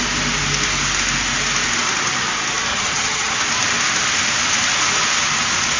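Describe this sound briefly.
N-gauge model train running on plastic viaduct track: a steady, hissing rattle of small wheels on the rails, with a faint steady motor whine.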